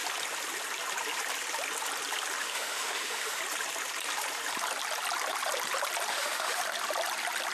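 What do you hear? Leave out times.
Shallow stream trickling over rocks, with hands splashing in the water as stream snails are picked off the bottom.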